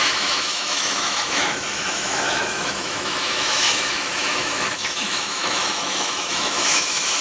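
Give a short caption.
Oxy-fuel cutting torch running on a rusted, seized axle bracket bolt.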